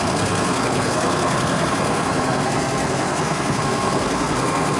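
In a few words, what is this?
embroidery machine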